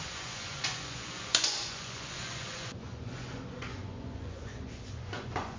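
Three sharp knocks of a long-handled cleaning tool against a window frame, over a steady hiss. Then a few soft scrapes of a broom on concrete steps.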